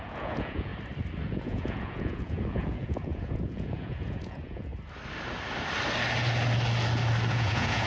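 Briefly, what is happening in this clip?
Four-engine turboprop of a Lockheed C-130 Hercules, the Blue Angels' 'Fat Albert': after a steady low engine hum.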